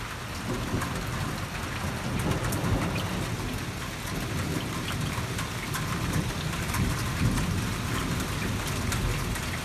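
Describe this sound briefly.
Thunderstorm: steady rain hiss.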